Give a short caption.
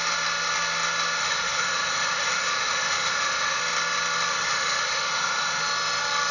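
Small benchtop milling machine's spindle running steadily with a high motor whine as its twist drill feeds down into a bar held in the vise.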